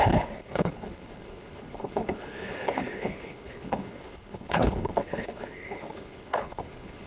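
Digging in soil and rubble: a scraping rush of earth at the start, softer scraping later, and a few sharp knocks of tool on stone, the loudest about four and a half seconds in.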